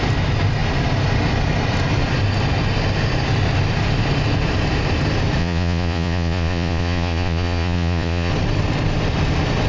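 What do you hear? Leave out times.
Steady road and engine noise of a car driving at speed, heard from inside the cabin as it passes through a highway tunnel: an even, loud rumble and tyre roar.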